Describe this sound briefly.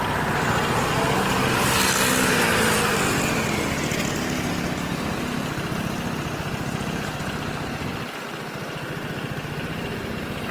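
Piaggio Vespa GTS 300 Super's single-cylinder four-stroke engine idling steadily.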